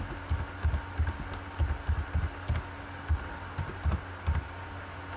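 Keystrokes on a computer keyboard as a command is typed: slow, irregular taps heard mostly as dull low thumps, over a steady electrical hum.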